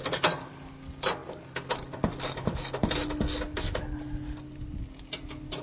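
Ratchet wrench clicking in irregular runs as it turns and tightens bolts into threaded holes, securing a bagger bracket to a riding mower's frame. A steady low hum runs underneath.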